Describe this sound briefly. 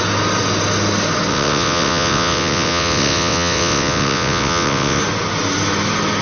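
Large diesel engine of a Cat 390F hydraulic excavator running steadily as a constant low drone while the machine digs and loads.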